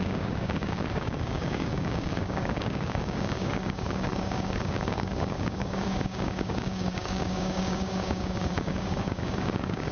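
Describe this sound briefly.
DJI Phantom 2 quadcopter's brushless motors and propellers humming steadily in flight, picked up by the onboard camera, with wind buffeting the microphone.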